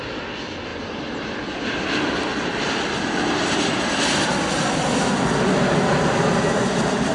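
Embraer E190 jet airliner on final approach, its twin CF34 turbofans growing louder as it nears and passes, with a falling tone as it goes by, then easing off near the end.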